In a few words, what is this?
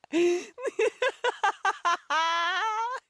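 laughter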